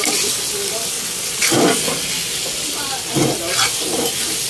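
A spatula stirring a thick pork-and-vegetable stew in a metal pan, with a few loud scrapes against the pan (the loudest about two seconds in) over a low, steady sizzle.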